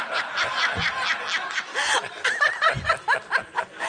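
Audience laughing at a joke: many overlapping chuckles and snickers, in irregular bursts.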